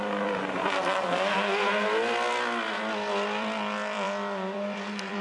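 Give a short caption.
Historic racing cars on a hillclimb, their engines running hard one after another through a hairpin.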